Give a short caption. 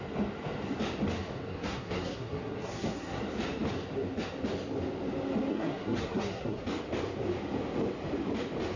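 JR 211 series electric train departing and passing close by, its wheels knocking in a steady run of clickety-clack over the rail joints as it gathers speed.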